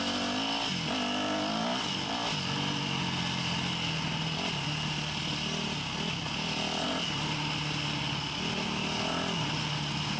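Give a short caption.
Yamaha YZ250F dirt bike's single-cylinder four-stroke engine running under way on a trail, its pitch rising and falling as the throttle opens and closes.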